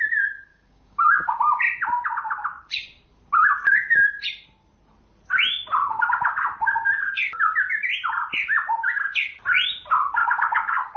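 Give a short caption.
White-rumped shama singing loudly: varied whistled phrases with long runs of quick repeated notes, broken by short pauses.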